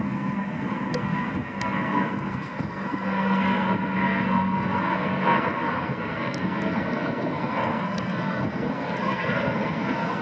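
Airbus A330neo's Rolls-Royce Trent 7000 turbofans at climb power just after takeoff: a steady jet roar with a low droning tone that fades out about five seconds in.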